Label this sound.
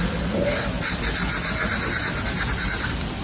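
marker pen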